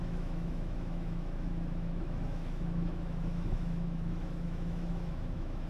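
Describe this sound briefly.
A motorboat engine drones steadily while under way, with wind buffeting the microphone and water rushing past the hull.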